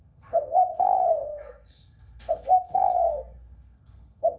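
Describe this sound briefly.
Spotted dove cooing over and over.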